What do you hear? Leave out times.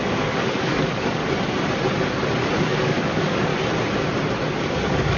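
Heavy rain pouring onto a veranda roof: a dense, steady hiss of water.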